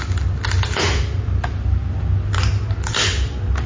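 1997-98 Topps basketball cards handled by hand and pried apart, the card stock giving several sharp snaps and swishes; the loudest come about a second in and just after three seconds. The cards are stuck together.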